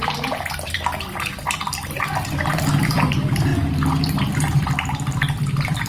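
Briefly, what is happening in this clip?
Steady rush of running water, a nature water sound.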